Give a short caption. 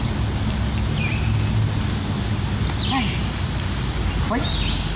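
A five-month-old German Shepherd puppy on a leash whining and yelping in short cries, a few times. Behind it is a steady, high insect drone.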